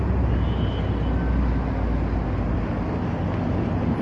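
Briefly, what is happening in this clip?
Steady motor-vehicle running noise, a low engine rumble under road and wind hiss, as heard riding in a minibus.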